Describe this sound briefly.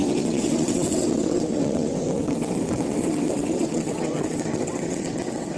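Racing car engines running loud at close range as hill-climb cars go past the roadside one after another.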